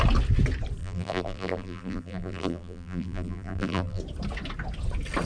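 Small waves lapping and slapping irregularly against a small aluminium boat's hull, over a low steady rumble.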